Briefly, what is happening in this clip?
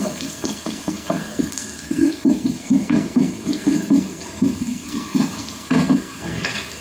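Hilsa fish steaks sizzling as they fry in oil with sliced onions, with a wooden spatula scraping and knocking against the pan now and then.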